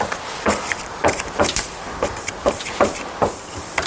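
Fingers pressing and rubbing a vinyl decal onto a fire engine's metal cab door, giving about eight light, irregular taps and clicks.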